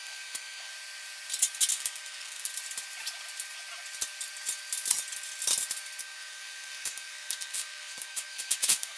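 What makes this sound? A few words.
metal parts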